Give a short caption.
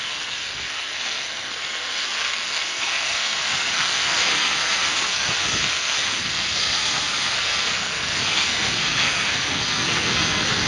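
Wind rushing over the microphone mixed with the hiss of cross-country skis sliding on packed snow, growing louder as the skier gathers speed downhill.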